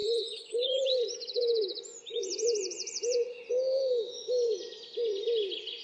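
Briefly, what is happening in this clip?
Songbirds singing at dusk in high, thin, varied phrases with pauses between them, among them a European robin.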